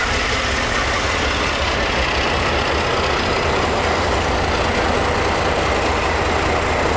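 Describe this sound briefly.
Several diesel-electric locomotives rolling slowly past at close range: a steady, loud diesel engine rumble with a thin high whine running through it.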